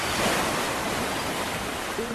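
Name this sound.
surf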